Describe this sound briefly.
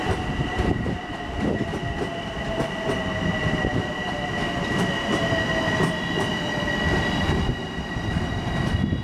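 Long Island Rail Road electric multiple-unit trains passing close by, wheels clattering over the rail joints.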